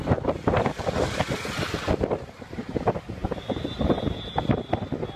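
Wind buffeting the microphone over the rumble of a moving vehicle, in loud, irregular gusts.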